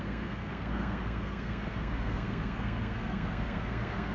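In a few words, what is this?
hum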